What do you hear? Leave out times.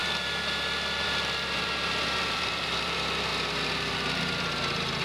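Stump grinder's engine running under load as its toothed cutting wheel chews into a tree stump, with a steady grinding hiss. The engine pitch sags and recovers several times as the wheel bites into the wood.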